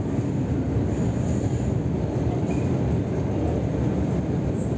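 Steady low rumble of an MTR metro train moving through an underground station.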